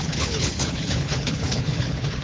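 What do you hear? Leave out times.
Steel wheels of a 1952 Allan Herschell kiddie coaster train rolling along its steel track: a steady low rumble with a constant patter of small clacks from the rail joints.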